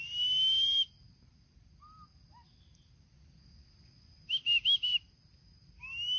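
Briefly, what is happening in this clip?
Four high, clear whistles.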